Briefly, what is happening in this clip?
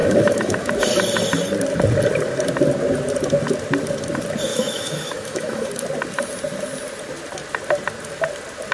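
A scuba diver's regulator breathing, heard underwater.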